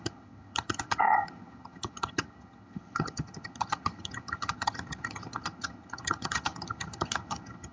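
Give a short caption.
Typing on a computer keyboard.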